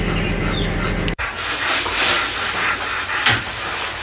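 Dog panting, with soft, breathy puffs; the sound changes abruptly about one and a half seconds in.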